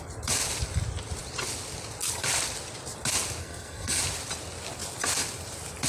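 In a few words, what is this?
machete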